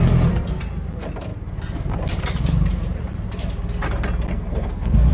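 Propane forklift engine running with a low, steady engine note that grows louder again about four and a half seconds in.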